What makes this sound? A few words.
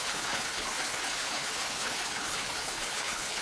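rain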